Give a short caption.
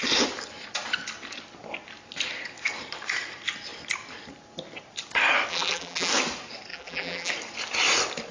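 Close-up sounds of a person biting into, sucking at and chewing spicy braised sheep-head meat off the bone. The sounds come in irregular bursts.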